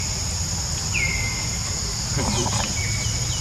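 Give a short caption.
Steady high-pitched insect drone, like cicadas or crickets.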